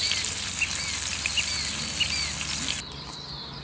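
Flounder frying in a cast iron skillet over a fire, a steady sizzle, with small birds chirping. About three seconds in the sizzle cuts off abruptly and only fainter bird chirps remain.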